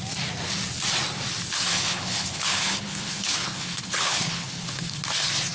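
Crumbled gritty sand-cement pouring from hands back into a heap in a basin: repeated hissing showers of grit, some with a sharp crunchy start, over a steady low hum.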